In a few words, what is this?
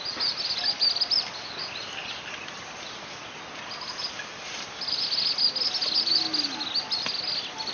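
wildlife chirping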